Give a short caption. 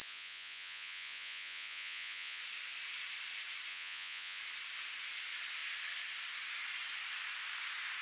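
Steady, high-pitched chorus of insects in summer woodland, one even unbroken shrill note.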